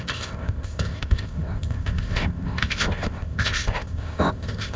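Scattered small clicks and scrapes of hands handling parts on a battery module, over a faint steady low rumble.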